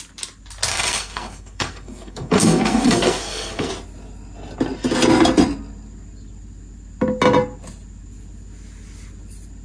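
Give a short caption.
Ninja air fryer beeping as it is switched on.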